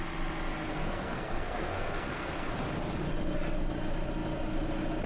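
Van engine running as the van pulls up and idles alongside, with one sharp click near the end.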